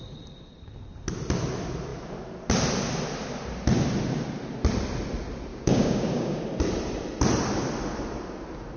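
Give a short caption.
Boxing punches landing on focus mitts.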